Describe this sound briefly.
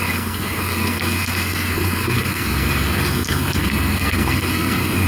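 Tabby cat crunching dry kibble from a bowl: faint, irregular crunches.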